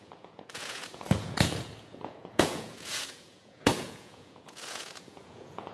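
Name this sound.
fireworks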